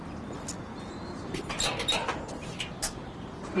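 High-heeled sandals clicking on a concrete sidewalk in a quick run of steps, starting past the middle, over a steady outdoor background hum. A man's voice starts right at the end.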